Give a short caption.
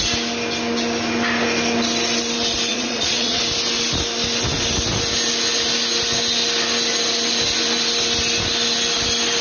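Electric grinder running steadily under load, its abrasive disc grinding against a workpiece: a continuous scraping hiss over a steady motor hum.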